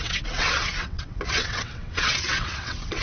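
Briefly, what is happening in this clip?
Hand trowel scraping across wet concrete on top of a steel block mould in a series of uneven strokes, smoothing the block's surface level.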